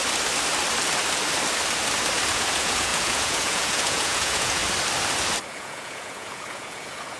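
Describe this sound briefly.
Thermal spring water splashing down a small waterfall over rock, a loud, steady rush.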